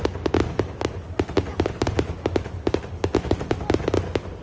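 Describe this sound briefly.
Aerial fireworks launching and bursting in quick succession.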